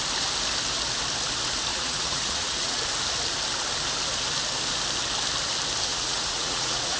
Orléans, fontaine Place albert 1er
Fontaine Place Albert 1er, Orléans (45-France)
France, 6 May 2011